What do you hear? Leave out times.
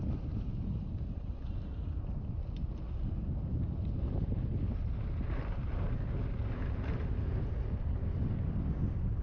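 Wind buffeting the rider's camera microphone on a moving mountain bike, over a constant low rumble.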